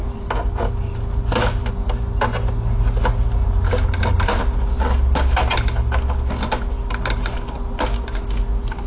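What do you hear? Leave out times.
Plastic snap clips of a Dell Vostro 15 3568 laptop's palmrest and bottom case clicking and popping as the two halves are pried apart by hand, with sharp clicks at uneven intervals over low handling rumble.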